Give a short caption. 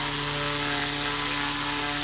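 Pressure washer running steadily, its engine sounding under the hiss of the high-pressure spray.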